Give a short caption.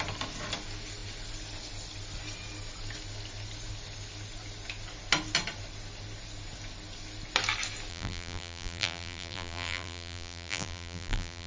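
Chickpea-batter pakoras deep-frying in hot oil in a metal pan, a steady sizzle, with scattered sharp clicks of a metal slotted spoon against the pan as the fried pakoras are lifted out.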